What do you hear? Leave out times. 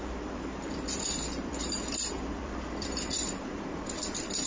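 Bangles on a wrist jingling in about seven short bursts as the arm moves, over a faint steady hum.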